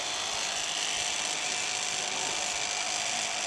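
Electric shrink-wrap heat gun running steadily, its fan giving an even whirr with a constant hum, as it heats the plastic-and-foil capsules to shrink them over the corked wine bottles.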